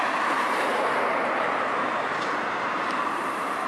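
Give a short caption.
Road traffic noise.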